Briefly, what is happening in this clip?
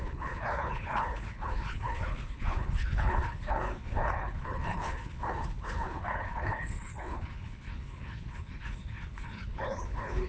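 Dogs barking and yipping rapidly and repeatedly, excited by a bite tug being swung above them, over a steady low rumble.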